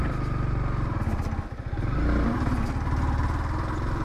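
Yamaha MT15's 155 cc single-cylinder engine running under way, its pitch rising and falling with the throttle. The level dips briefly a little over one and a half seconds in, then picks up again.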